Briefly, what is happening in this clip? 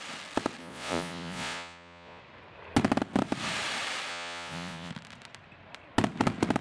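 Inca Show 245T firework cake firing: a rapid string of sharp launch pops and bursts with crackling glitter.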